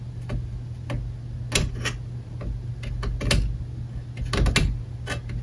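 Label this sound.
hand tools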